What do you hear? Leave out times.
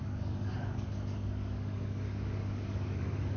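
Steady low hum of an aquarium pump running, unchanging throughout.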